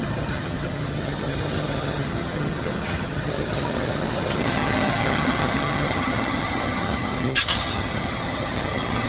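Steady low rumbling background of a street food stall, with a soup pot being stirred on the burner and one sharp metal clink about seven and a half seconds in.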